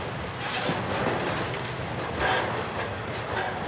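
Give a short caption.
Intermodal freight train cars rolling past at speed, with steel wheels clattering over the rails in steady clicks.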